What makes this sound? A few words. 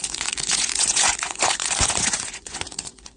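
card pack wrapper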